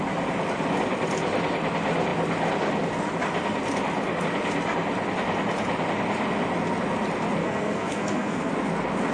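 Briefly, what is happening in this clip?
Running noise of a JR West 221 series electric multiple unit under way, heard inside its motor car KuMoHa 221-70: a steady rumble of wheels on rail and running gear.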